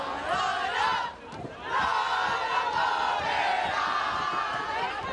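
A group of people shouting and chanting together in loud, overlapping voices. The shouting breaks off briefly about a second in, then resumes.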